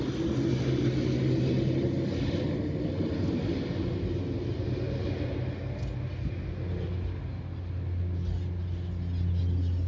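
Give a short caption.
Air Tractor agricultural plane taking off: its engine and propeller run at full power as it rolls past, and the drone's pitch slides steadily lower as it passes and climbs away.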